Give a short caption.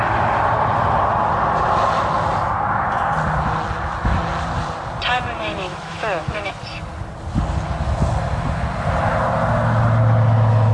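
OMPHOBBY M2 V2 micro electric RC helicopter flying in idle-up mode, its rotors and tail motor running with a steady buzz that swells and fades and shifts in pitch as it manoeuvres. Its tail motor runs in reverse after a modification meant to quieten it.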